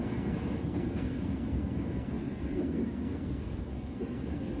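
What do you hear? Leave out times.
Tokyo Metro 05 series electric commuter train running along the track, heard from inside the car: a steady running noise of the wheels on the rails.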